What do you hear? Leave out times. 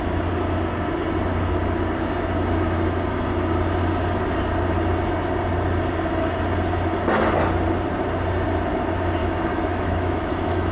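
Steady low drone of heavy machinery from a clamshell grab crane at work unloading a ship.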